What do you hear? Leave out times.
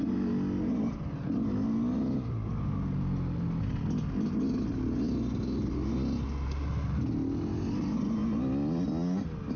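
Yamaha YZ125's two-stroke single-cylinder engine under way, its pitch rising and dropping back again and again as the throttle is worked and gears are shifted.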